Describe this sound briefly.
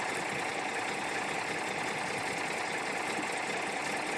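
Boat-hauling truck's engine idling steadily.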